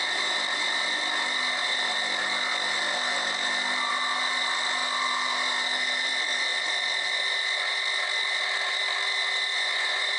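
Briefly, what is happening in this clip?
Milling machine running with a steady high whine while a 10 mm cutter mills a slot in a mild steel bar.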